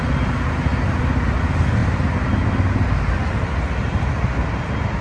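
Hamburg U-Bahn train running over a steel elevated viaduct, heard as a steady low rumble mixed with road traffic noise. The rumble eases slightly toward the end.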